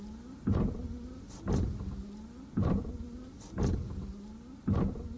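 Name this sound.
windshield wiper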